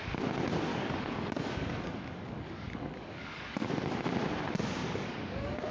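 Fireworks display: aerial shells bursting with a dense, continuous crackle, and louder bangs coming every second or two. A short whistle-like tone sounds near the end.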